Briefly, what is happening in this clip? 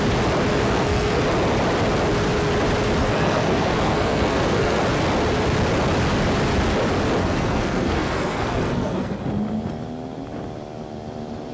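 Honda CG125's single-cylinder engine running at a steady pitch under loud wind and road rush.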